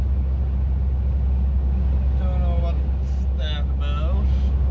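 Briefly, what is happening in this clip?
Steady low drone of a lorry's engine and tyres heard inside the cab at motorway speed.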